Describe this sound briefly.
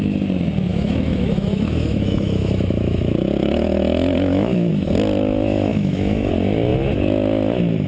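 Kawasaki KX250F four-stroke single-cylinder motocross engine, heard from on the bike, revving up and falling back over and over as it is ridden hard on a dirt track.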